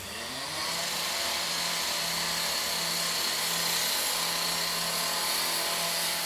Soundscapes > Urban
A circular saw on a building site, recorded from a second story window via Zoom H2n. The saw runs in short bursts, cutting up concrete, a small cement mixer runs in the background. The cutting stops occasionally, before continuing.